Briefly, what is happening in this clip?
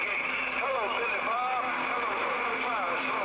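CB radio receiver playing distant skip stations: garbled, noisy voices over a steady hiss.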